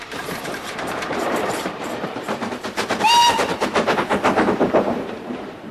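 Steam locomotive working past at speed, its rapid exhaust beats building up to their loudest and then fading as it goes by. A brief high note sounds about halfway through.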